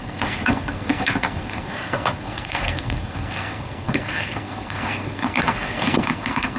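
A cat gnawing and rubbing its mouth on a pink plastic bristle brush: quiet, irregular clicks and scrapes, busier about two thirds of the way through.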